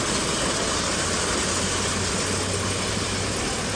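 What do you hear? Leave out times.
BR Class 101 diesel multiple unit's underfloor diesel engines running as the train pulls away from the platform.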